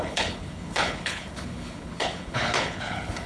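Cutlery and dishes clicking and clinking at a table laid with food, about six short sharp clicks spread irregularly over a few seconds.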